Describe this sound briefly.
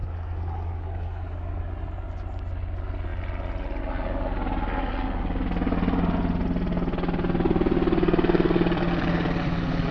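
Helicopter flying overhead.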